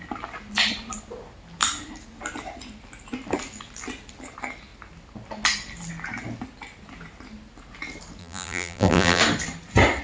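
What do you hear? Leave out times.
Close-miked chewing of soft creamy cavatappi pasta: quiet wet mouth sounds and many small clicks.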